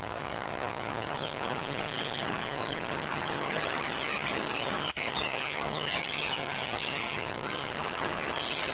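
Gulls calling in short chirps over a steady rushing background of sea noise, which fades in at the start. The sound cuts out for a moment a little past halfway.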